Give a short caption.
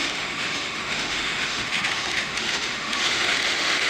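Lego train running on plastic track: the Power Functions train motor whirs steadily through its gears as the wheels roll.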